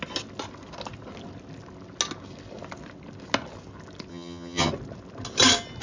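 Metal spoon stirring a thick okra sauce in a pot, with scattered clinks of the spoon against the pot's side. There are a few louder clanks and scrapes near the end.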